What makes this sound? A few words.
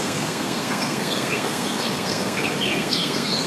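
bird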